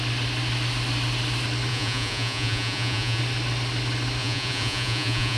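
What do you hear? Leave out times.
Milling machine running steadily, a narrow end mill cutting a groove along a red oak board: a constant motor hum with an even cutting noise over it.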